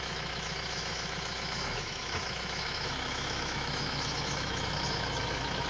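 Motor vehicle engine running steadily with a low rumble, at an even level throughout.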